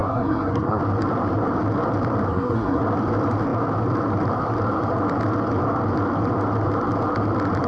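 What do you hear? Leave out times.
Steady, loud rumble of wind and road noise picked up by a bicycle-mounted action camera riding at speed in a group.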